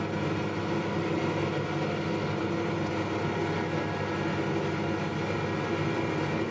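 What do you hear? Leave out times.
Diesel locomotive running steadily as it rolls along the track.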